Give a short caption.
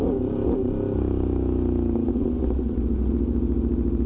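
Aprilia RSV4 RF's V4 engine through an SC-Project CRT full exhaust, heard from the rider's seat.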